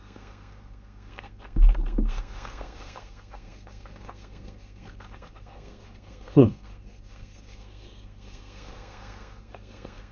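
A stemmed tasting glass is set down on the table with a dull knock just under two seconds in. Faint mouth clicks and lip smacks follow as the whisky is held and tasted.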